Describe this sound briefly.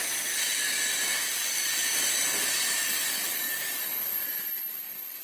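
CSX diesel freight locomotives running past with a steady engine drone.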